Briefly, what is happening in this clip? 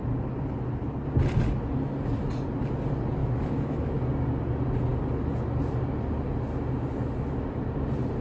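Car engine and tyre noise heard inside the cabin while driving: a steady low rumble, broken by a few short knocks.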